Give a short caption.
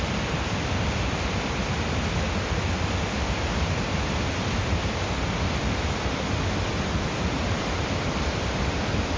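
The Rhine Falls: a large waterfall's loud, steady rush of white water pouring over rocks, an even noise with no break.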